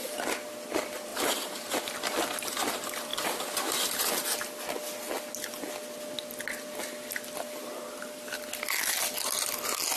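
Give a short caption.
Close-miked eating: a person crunching and chewing tortilla chips.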